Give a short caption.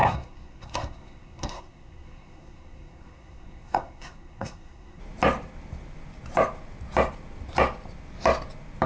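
Chef's knife cutting broccoli stem and florets into small pieces on a wooden cutting board.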